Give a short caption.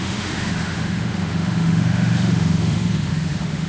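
Street traffic: a motor vehicle passes close by.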